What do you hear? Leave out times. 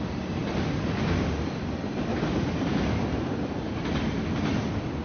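A freight train's cars, autoracks among them, rolling past close by: a steady rumble of steel wheels on rail with a rapid, uneven clicking over the track.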